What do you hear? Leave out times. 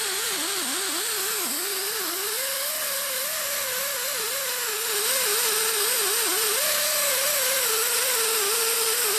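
A pneumatic right-angle tool spins a rubber decal eraser wheel against a truck's painted bed side, stripping off a vinyl 4x4 decal.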